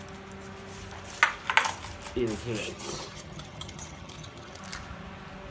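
A steel dog bowl of dry kibble set down on a concrete floor, two sharp metallic clanks about a second in. A black Labrador puppy then eats from it, with small clicks of kibble and the bowl.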